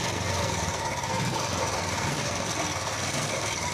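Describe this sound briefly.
Royal Enfield Bullet 350 BS6's fuel-injected single-cylinder engine idling, heard close to the exhaust.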